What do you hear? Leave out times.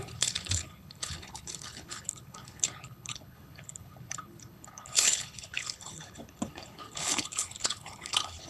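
Close-up eating sounds: crisp deep-fried kachori crunching and being chewed, with irregular crackles and wet squishes as pieces are torn and dipped in potato curry by hand.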